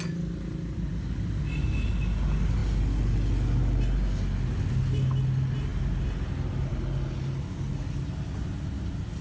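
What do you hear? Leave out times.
Road traffic passing: motor vehicle engines running with a low hum that shifts in pitch as they go by. A knife taps a few times on a wooden chopping board.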